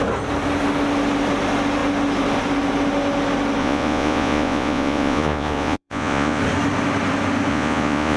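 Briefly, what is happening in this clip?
Concrete pumping machinery running steadily: a trailer concrete pump working beside a transit mixer truck, a steady engine drone with a strong low tone.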